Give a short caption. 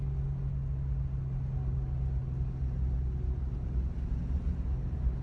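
Fox-body Ford Mustang's 5.0 V8 running under way, heard from inside the cabin as a steady low engine drone over road noise.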